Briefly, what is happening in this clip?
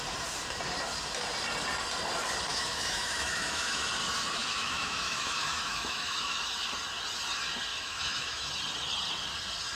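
Steam locomotive Flying Scotsman, an LNER A3 Pacific, moving past with its train of coaches: a steady hiss of steam over the running noise of the train, with a few sharp clicks.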